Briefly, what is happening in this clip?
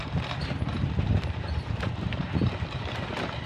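Riding noise on a moving bicycle: wind rumbling on the microphone, with scattered small rattles and knocks.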